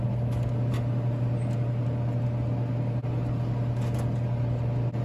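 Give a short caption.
Steady hum of an open refrigerated bottle vending machine's cooling unit, with a few light clicks as plastic bottles are loaded into its columns.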